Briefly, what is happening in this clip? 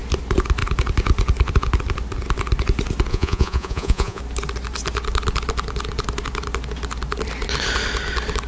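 Fast fingertip and fingernail tapping on small hand-held containers close to the microphone: a quick, continuous patter of light clicks, with louder scratchy or whispered patches now and then.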